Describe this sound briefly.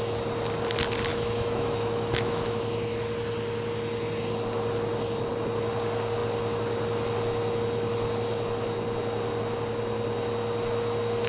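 Vacuum cleaner running with a steady, even whine through a hose and bristle brush tool scrubbing over carpet, sucking up small crunchy debris.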